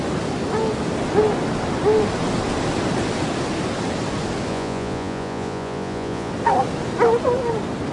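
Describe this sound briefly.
A dog barking and baying at a treed cougar.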